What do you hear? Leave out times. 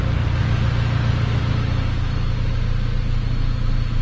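Idling engine of a Toyota Land Cruiser Prado 150: its 2.7-litre four-cylinder petrol engine giving a steady low rumble.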